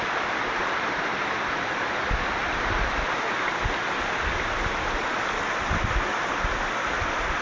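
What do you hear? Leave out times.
Mountain stream running over rocks: a steady rushing hiss, with a few brief low buffets of wind on the microphone.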